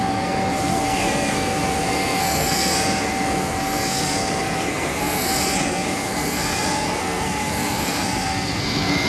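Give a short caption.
LOCH TB 4-52-2000 CNC deep hole drilling machine running: a steady mechanical hum and whine from its drives and hydraulics, holding several steady tones.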